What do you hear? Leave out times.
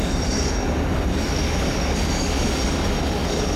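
Two SBB Re 420 electric locomotives standing with their equipment running.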